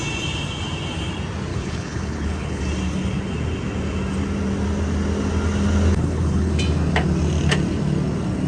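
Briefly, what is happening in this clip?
Street traffic.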